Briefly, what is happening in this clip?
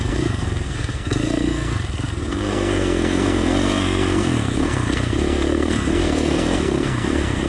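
2019 KTM 450 dirt bike's single-cylinder four-stroke engine running under a rider's throttle on rocky single track, its revs rising and falling, with clatter from the ground.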